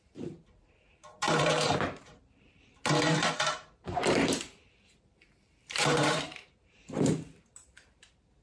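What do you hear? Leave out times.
Selfie sticks, a ring light with its cable and charger, and a tripod dropped one after another into a metal mesh wastebasket, clattering against the wire mesh and each other in about seven separate crashes.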